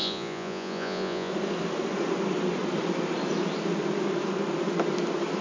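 A honeybee colony buzzing, with a steady hum from the mass of bees on a brood comb lifted out of the open hive. A brief high chirp sounds right at the start.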